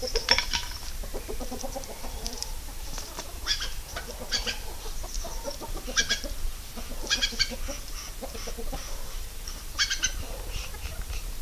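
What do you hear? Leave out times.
A flock of domestic chickens, rooster and hens, clucking and calling.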